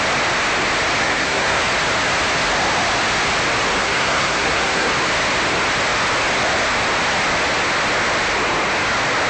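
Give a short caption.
Loud, steady rushing hiss picked up by a mini Mobius camera's microphone aboard a Mini Talon RC plane in flight: airflow and motor noise blended into an even roar with no distinct tone.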